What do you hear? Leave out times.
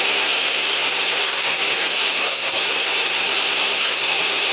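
Table saw running steadily while crosscutting a series of pine pieces to length, each cut a short bright rasp, about eight in all.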